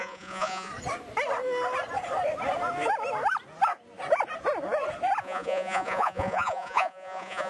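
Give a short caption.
A dog barking and yipping over and over, with a few sharp loud barks, as it runs an agility course.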